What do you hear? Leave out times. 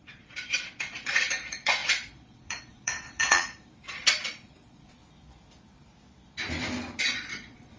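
Metal jar lids clinking and clattering as they are set down one after another on a towel among glass jars.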